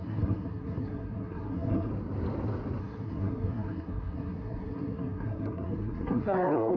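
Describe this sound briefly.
Inside a car driving on a snowy road: a steady low rumble of engine and tyres.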